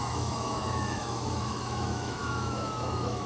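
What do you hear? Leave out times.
Toshiba MK3017GAP 30 GB laptop hard drive spinning down.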